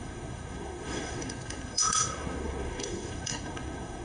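A paintbrush clinks twice in quick succession against a hard container, with a short ringing tone after the second clink. A lighter tick follows about a second and a half later.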